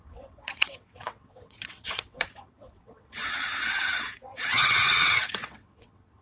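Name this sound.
toy car motor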